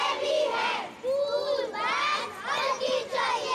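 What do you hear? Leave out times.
A group of children shouting together in short, loud, repeated calls, many voices at once, as in chanted slogans.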